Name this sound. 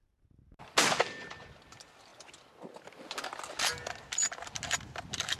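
shotgun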